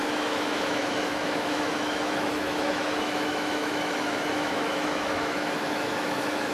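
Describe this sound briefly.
Steady machinery noise in a heavy engineering machine shop: a continuous mechanical rush.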